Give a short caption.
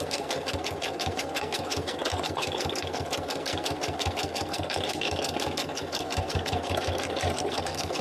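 Domestic sewing machine stitching steadily during free-motion quilting, the needle and hopping foot going up and down through the quilt in a fast, even run of strokes.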